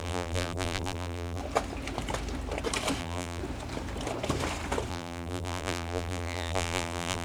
Soundscapes > Urban
Venise small Boat Lapping water
Small waves create splashes against gondolas and some creaks / squeaks, on a shore of Venice near San Marco's Square, Venice, Venice, winter 2025 in the night. The evergoing shuttles make some low rumble in the background. AB omni stereo, recorded with 2 x EM272 Micbooster microphones & Tascam FR-AV2
lap, field-recording, close-range, venice, venezia, shore, venise, sea, boat, lapping, waves, splash, gondola, water